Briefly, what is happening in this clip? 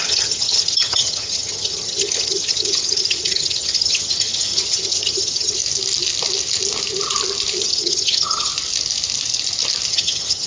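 Tilapia frying in oil in a pan, a steady sizzle.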